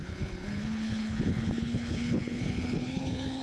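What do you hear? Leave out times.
HPI Savage 4.6 SS nitro RC monster truck's small two-stroke glow engine revving as the truck drives across grass.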